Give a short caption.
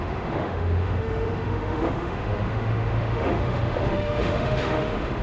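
1966 Morris Minor's 1098 cc A-series four-cylinder engine running on the move, its pitch rising as it pulls away and dropping back several times.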